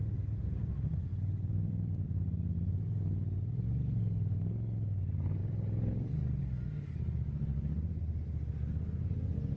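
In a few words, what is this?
wind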